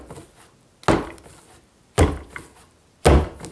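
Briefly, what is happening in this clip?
Milk bread dough being kneaded by hand on a bamboo cutting board.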